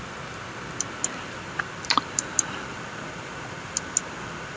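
Computer mouse button clicks: about ten faint, single clicks at irregular intervals, the loudest a little past one and a half seconds in, over near silence.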